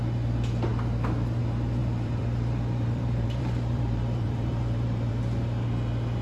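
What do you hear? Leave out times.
A steady low mechanical hum, unchanging throughout.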